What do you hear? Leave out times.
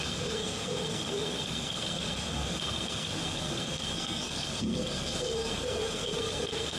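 Garden ambience: a steady high-pitched hiss throughout.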